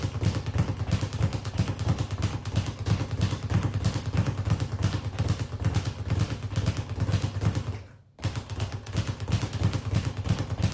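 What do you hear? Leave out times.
Speed bag being punched in a fast, steady rhythm, the bag rattling rapidly against its round rebound platform.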